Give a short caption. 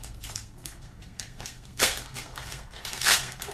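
Shiny plastic wrapper of a trading-card pack crinkling as fingers pinch and pull at it to tear it open, the seal resisting.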